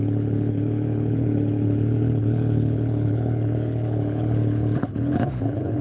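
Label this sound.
snowmobile engine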